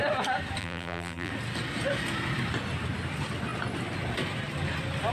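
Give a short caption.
A cleaver chopping roasted meat on a wooden chopping board: irregular sharp knocks over steady street traffic noise, with voices talking in the background.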